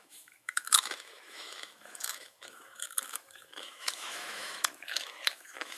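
Close-up mouth-full chewing of crunchy rolled spicy tortilla chips (Takis): irregular crisp crunches, with the loudest crunch about half a second in.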